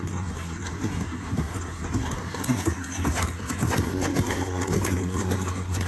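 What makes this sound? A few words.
horse hooves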